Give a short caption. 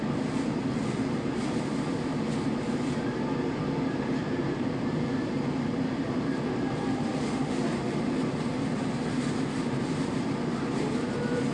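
Steady loud rumbling noise with faint, scattered knocks of a cleaver on a cutting board.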